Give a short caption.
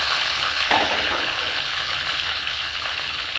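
Hot oil sizzling loudly in a small steel tempering pan as freshly chopped curry leaves fry with mustard seeds, urad dal and chana dal, with a few sharper crackles.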